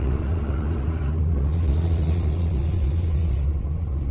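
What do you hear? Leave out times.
Bus engine heard from inside the cabin, running steadily as the bus drives along.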